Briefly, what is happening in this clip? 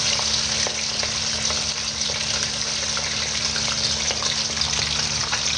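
Raw chicken pieces sizzling and crackling in very hot oil in an iron karahi: a steady hiss of deep frying as pieces are lowered in. A steady low hum runs underneath.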